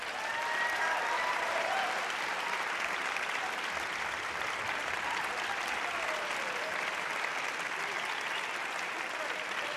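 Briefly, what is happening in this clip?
Large audience applauding steadily as the piece ends, with a few voices cheering over the clapping now and then.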